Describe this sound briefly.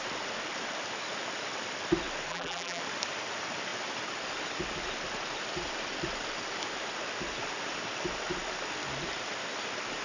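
Steady heavy rain hissing without a break.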